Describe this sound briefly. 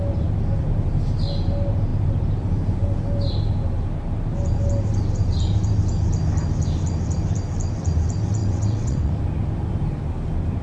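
Steady low hum of distant city traffic, with birds calling over it.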